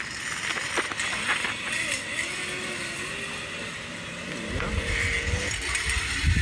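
Zipline trolley pulleys running along a steel cable, a whirring whine that slides up and down in pitch. Near the end, wind buffets the microphone as a rider sets off and the whine climbs again.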